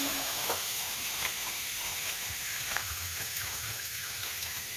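Spring water running steadily, thin streams pouring from pipes onto rock with a small waterfall behind.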